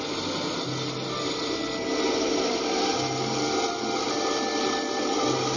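Mortising machine running and cutting tenon holes into a spruce shoji stile: a steady machine hum with the rasp of the chisel cutting through the wood.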